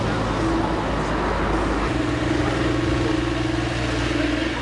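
A motor vehicle's engine running close by, a steady hum whose note shifts and grows stronger about two seconds in.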